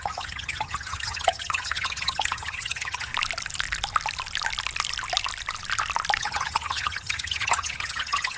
Largentière, France - Small stream
In an underground silver mine, a small stream in a sloping tunel.